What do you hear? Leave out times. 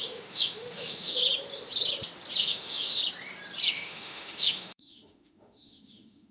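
A dense chorus of small birds chirping rapidly.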